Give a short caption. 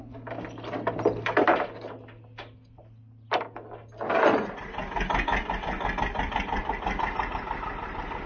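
Steel ratchet chain binder being cranked on a flatbed trailer to loosen the tie-down chain on a tractor.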